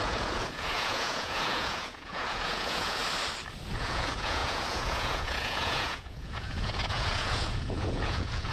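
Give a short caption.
Wind buffeting the microphone of a skier's body-worn camera during a fast run, mixed with the hiss and scrape of skis on firm, fast snow.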